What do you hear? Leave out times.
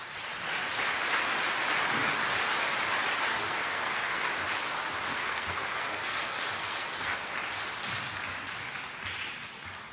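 Audience applauding.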